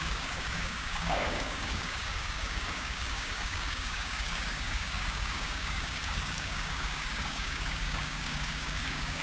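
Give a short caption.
Small creek running, a steady, even rush of water.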